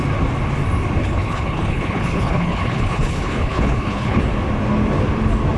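Mumbai suburban local train running, a loud steady noise with a thin steady whine over it.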